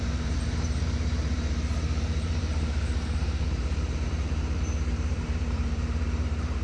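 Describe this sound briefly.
Diesel engine of a heavy earthmoving machine running steadily with a deep, loud rumble.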